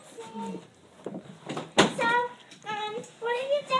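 A child singing unaccompanied in short, held high notes. The singing drops away for about a second and a half, then there is a sharp click about halfway through, and the singing starts again.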